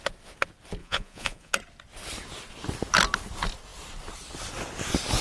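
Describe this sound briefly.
Scattered clicks and knocks of a Lee-Enfield No. 4 (T) bolt-action rifle being handled and readied to shoot.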